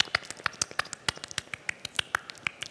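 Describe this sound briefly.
A woman's tongue clicking.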